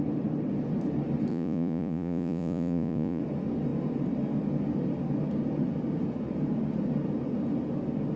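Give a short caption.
Hand hammer striking a small steel buckle piece on an anvil.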